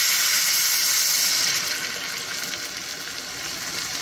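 Broth poured into a hot cast-iron skillet of toasted jasmine rice, splashing and sizzling as it hits the pan. The pour stops about two seconds in, and a quieter steady sizzle carries on.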